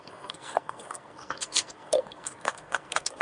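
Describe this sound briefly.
Close-miked eating by hand: rice and curry chewed with wet mouth clicks and smacks, in many short sharp sounds with a few louder ones.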